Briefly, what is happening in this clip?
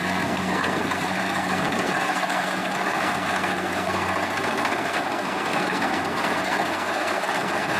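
Kubota DC70 Plus combine harvester's diesel engine running steadily as the machine cuts rice.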